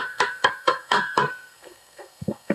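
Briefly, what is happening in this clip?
A mallet taps the top of a Suzuki DRZ400 transmission primary shaft, seating it into its bearing in the aluminium crankcase.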